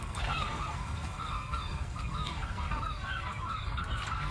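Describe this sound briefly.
A flock of birds calling continuously, many short overlapping calls, over a steady low rumble.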